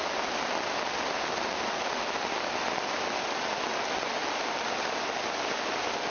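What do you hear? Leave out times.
Steady, even rain falling on the woods and pattering on a tarp overhead.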